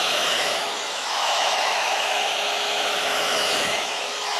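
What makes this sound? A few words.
hair dryer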